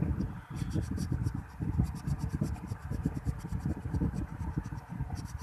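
A pink coloured pencil scratching across paper in quick back-and-forth shading strokes.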